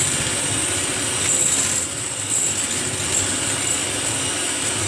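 Electric hand mixer running steadily, its beaters whipping instant coffee, sugar and water into a coffee cream in a glass bowl.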